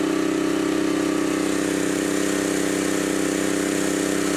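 Honda EM400 portable generator's engine running steadily under a light load as it charges a battery through a solar charge controller.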